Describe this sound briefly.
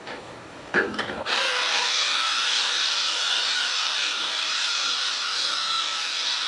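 Cordless drill boring through the kart's metal rear wing.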